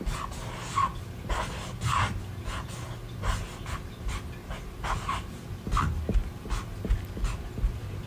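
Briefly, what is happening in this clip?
Felt-tip marker drawing on paper: a string of short, irregular scratchy strokes with a few light squeaks and dull knocks of the hand on the paper.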